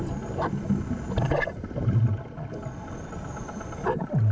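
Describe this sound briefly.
Underwater sound of a hookah diver breathing through a compressor air hose.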